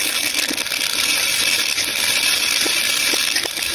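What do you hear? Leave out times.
Plastic pony beads clattering on a hard tabletop, played in reverse. First come a few light clicks.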